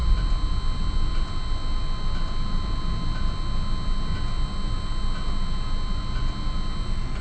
Via Bellosguardo, Trieste, Italy - mashines time
9 September, 00:19